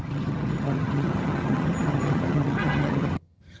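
Street traffic: cars running and passing, with a short car-horn toot about three seconds in. The sound cuts off suddenly at about three and a half seconds.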